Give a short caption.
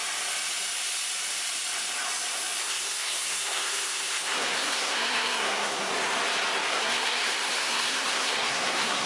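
Oxy-fuel cutting torch with a circle-cutter attachment hissing steadily as it cuts a 3-inch hole through steel plate.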